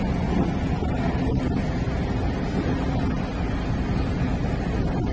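Steady running noise of a JR Central 313 series electric train heard from inside the cab: an even low rumble of wheels on rail and running gear at line speed.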